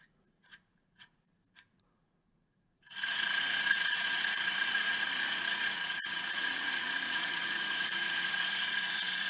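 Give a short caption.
A few light clicks as the miniature three-cylinder steam engine is handled.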